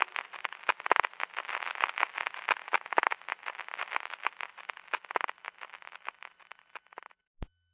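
A patter of irregular short clicks, thick at first and thinning out until it stops about seven seconds in. Then a sharp click and a steady, very low hum.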